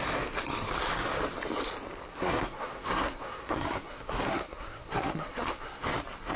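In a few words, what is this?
ice eating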